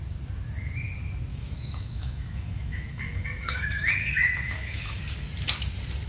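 Birds chirping in short high calls, a cluster of them around the middle, over a steady low background rumble; a few sharp clicks near the end.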